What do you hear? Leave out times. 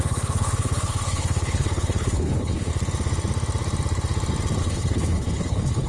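Small Honda engine running steadily close by, with an even, fast low pulse.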